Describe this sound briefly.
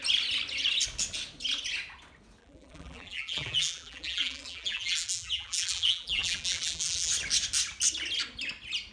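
A flock of budgerigars chattering and chirping: dense, fast warbling in long bouts, with a few short lulls between them.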